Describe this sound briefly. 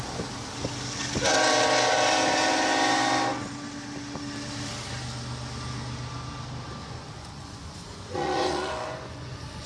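BNSF diesel freight locomotive's air horn sounding three blasts, long, short, long, the kind of sequence blown approaching a grade crossing, over a steady low engine drone. Heard from inside a moving vehicle's cabin.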